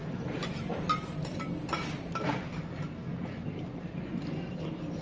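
Metal spoons clinking against stainless steel bowls during a meal: a few light, separate clinks with a short ring, over a steady low room hum.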